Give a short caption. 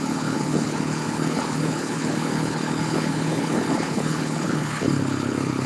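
Quad bike (ATV) engine running steadily under way, with a few sharp knocks from the machine.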